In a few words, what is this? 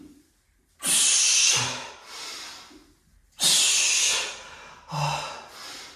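breathing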